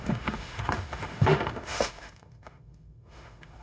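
A cardboard shoe box and its packing being handled and opened: a few short knocks and rustles in the first two seconds, the loudest about one and a half seconds in, then only faint room noise.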